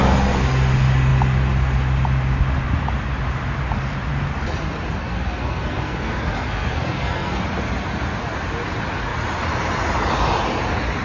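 Road traffic going by: a car passes right at the start and another swells past near the end, over a steady wash of traffic noise, with a low engine hum in the first few seconds.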